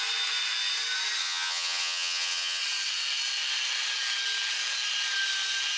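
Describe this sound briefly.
Angle grinder with a cutting disc cutting through a steel strip clamped in a vise.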